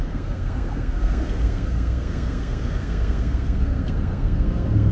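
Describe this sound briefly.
Steady low rumble of road traffic running along a town high street.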